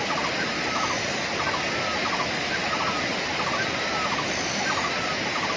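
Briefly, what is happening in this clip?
Steady rush of water spilling over small waterfall cascades into the pools, with an unseen animal's rapid, evenly repeating call running through it and a few short, high bird chirps.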